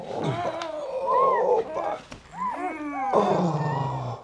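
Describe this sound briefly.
Newborn puppies squealing and whining in many short rising-and-falling cries, with rough, growl-like groaning from the mother dog as she delivers another puppy.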